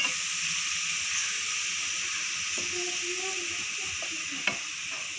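Chopped tomatoes sizzling in a hot non-stick frying pan as a plastic spatula stirs them: a steady frying hiss, with two sharp knocks of the spatula against the pan, one just after the start and one about four and a half seconds in.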